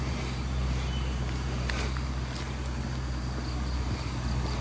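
Motorcycle engines running steadily, heard as a low, even hum, with a few faint clicks.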